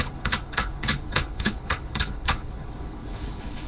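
Plastic paddle toggle switches on an IMSAI 8080 replica front panel being flicked one after another: a quick run of about a dozen sharp clicks, about four a second, stopping about two and a half seconds in.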